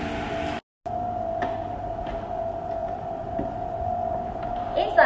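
A steady, high, even hum, cut by a brief silent gap about half a second in, with a couple of faint clicks as the plastic front cover of a touchless soap dispenser is opened.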